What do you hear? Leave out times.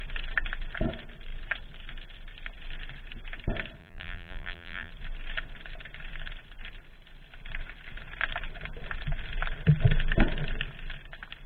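Underwater sound picked up through a camera housing: a steady crackle of fine clicks.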